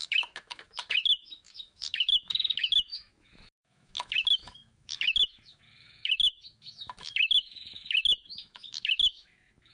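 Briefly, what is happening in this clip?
Caged prenjak merah (ashy tailorbird) calling excitedly: series of short, sharp, high chirps repeated over and over, mixed with sharp clicks as it flicks its wings and hops about the cage. This is the agitated fighting call sold as a lure for trapping.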